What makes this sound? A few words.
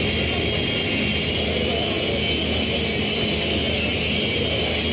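machinery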